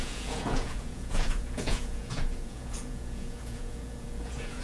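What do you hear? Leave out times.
Scattered knocks and clicks of someone moving about and handling things while fetching a screwdriver.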